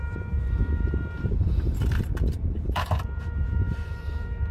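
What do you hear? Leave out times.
Road rumble inside a moving vehicle's cabin.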